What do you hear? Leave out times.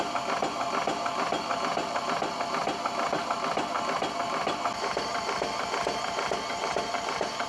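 Homebuilt power hacksaw, driven by a surplus grinder's motor, running.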